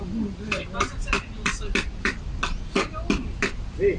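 A quick, uneven run of sharp clicks, about four a second, with a voice heard briefly at the start.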